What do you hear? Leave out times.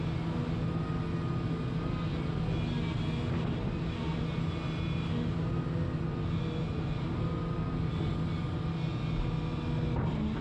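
Volvo 235EL crawler excavator's diesel engine running under load as the boom and bucket dig in clay.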